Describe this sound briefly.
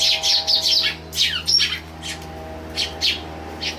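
Eurasian tree sparrows chirping: scattered single chirps.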